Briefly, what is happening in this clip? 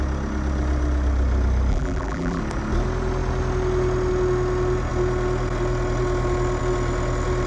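Caterpillar 246C skid steer's diesel engine running steadily while it works its pallet forks under and lifts a stack of lumber, its pitch shifting a few times as the load and engine speed change.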